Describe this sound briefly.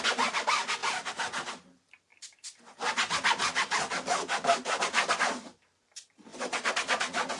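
A cloth rag scrubbing quickly back and forth over a painted burlap board, rubbing sprayed tea-dye colour into the weave. It comes in three stretches of rapid scratchy strokes.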